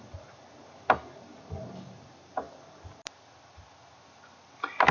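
A few light knocks and clicks at irregular intervals over a faint steady hiss. The loudest comes about a second in, and a short sharp click falls a little after three seconds.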